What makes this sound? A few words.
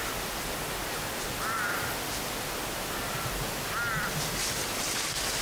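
bird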